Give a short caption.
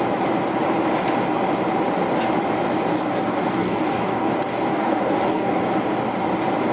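Steady in-flight cabin noise of an Airbus A330-300 heard at a window seat beside the engine: an even roar of the turbofan engines and the airflow over the fuselage, with a steady low hum under it.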